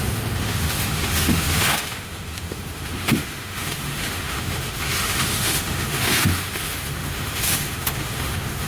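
Saplings in plastic grow bags being set down into a metal wheelbarrow: a few dull thumps, with rustling of leaves and plastic around them.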